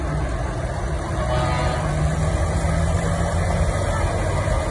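Heavy diesel engine of a Volvo FH tractor unit driving slowly past, a steady low rumble that grows a little louder as the truck comes close.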